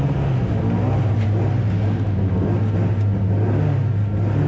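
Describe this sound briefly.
Huffaker Genie Mk13 race car's engine running at a loud, heavy idle.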